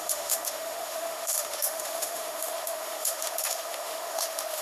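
Irregular small metal clicks and taps of an adjustable wrench and locking pliers on a brass pressure-washer quick-release fitting as it is worked tight, over a faint steady hum.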